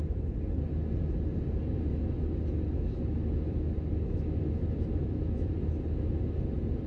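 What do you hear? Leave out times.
Airbus A320-200 cabin noise during the climb after takeoff: the jet engines and the rush of air make a steady, unchanging low rumble, heard from inside the cabin at a window seat over the wing.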